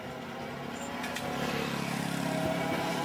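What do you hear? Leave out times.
Old-style Dalian electric tram running.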